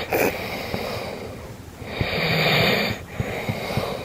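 A dog breathing faintly close to the microphone: two short breaths right at the start and a longer, soft breath a little past the middle.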